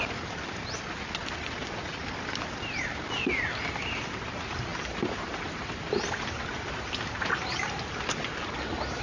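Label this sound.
water splashing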